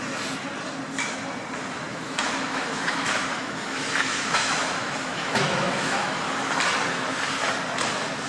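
Ice hockey play: a steady scrape of skate blades on the ice, broken by a scattering of sharp clacks of sticks and puck.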